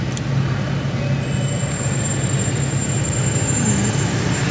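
Steady low hum of a car's engine and road noise heard from inside the cabin, with a faint high-pitched whine coming in about one and a half seconds in.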